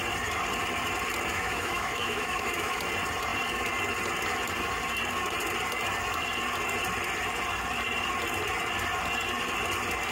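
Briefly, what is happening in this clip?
KitchenAid Professional 6500 stand mixer running steadily, its motor and gearbox driving a dough hook through flour and pizza dough in a glass bowl.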